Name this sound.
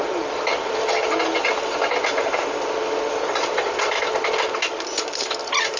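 engine bolts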